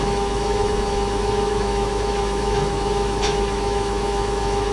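Steady electrical hum with a faint hiss under it, and one faint click about three and a half seconds in.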